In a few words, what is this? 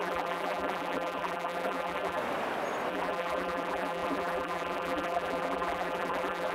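river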